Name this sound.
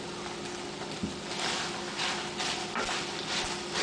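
spatula stirring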